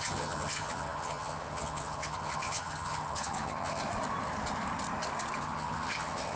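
English goldendoodle puppies scrambling and tussling on grass strewn with dry leaves: faint rustling with irregular sharp crackles and ticks.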